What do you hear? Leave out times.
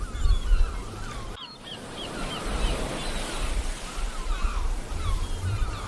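Seaside ambience: surf washing with a low rumble, and birds calling in quick runs of short chirps.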